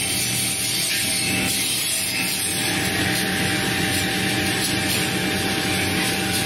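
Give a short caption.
Plywood veneer-paving line running, its electric motor and chain-driven conveyor giving a steady mechanical drone.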